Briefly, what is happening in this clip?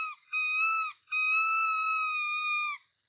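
Four high whistled squeals of a hunter's call meant to draw in a fox.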